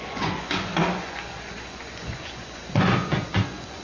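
Knocks and clanks of a metal folding chair being handled and moved: a few light knocks in the first second, then a louder cluster of clanks about three seconds in.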